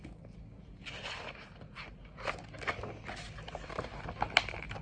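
A hardcover picture book being opened and its pages turned and handled: a series of irregular paper rustles and scrapes.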